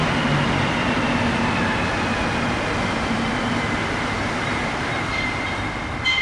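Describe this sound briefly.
Montreal Metro train pulling into the station, its motor whine sliding down in pitch as it slows and the rolling noise fading.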